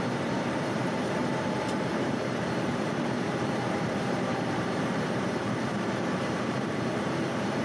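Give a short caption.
Steady cabin noise inside a jet airliner on approach to land: an even rush of engine and airflow noise with a faint steady whine above it.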